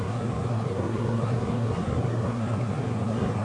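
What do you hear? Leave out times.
Steady low hum under a layer of hiss, unchanging and fairly loud, with no clicks or other events standing out.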